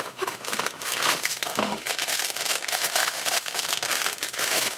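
Cardboard blind box being torn open, then the foil bag inside crinkling and crackling as it is handled and pulled open by hand.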